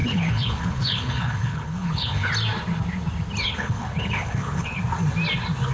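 Small birds chirping faintly, short high calls repeating about once or twice a second, over a low background rumble.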